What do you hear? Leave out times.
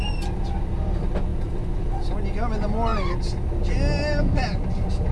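Tractor-trailer's diesel engine and road noise heard from inside the cab while driving, a loud steady low rumble.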